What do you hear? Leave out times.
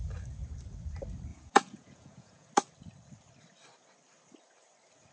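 A cleaver chopping through raw chicken on a wooden chopping board.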